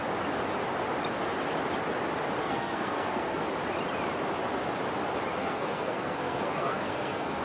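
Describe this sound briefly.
Steady rushing of flowing water.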